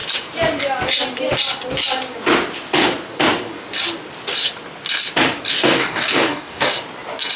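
Knife carving a wooden spoon by hand: the blade shaves the wood in short scraping strokes, about two a second.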